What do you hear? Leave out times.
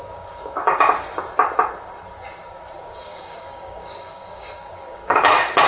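Kitchen utensil striking and scraping a metal mixing bowl while batter is emptied into a loaf pan.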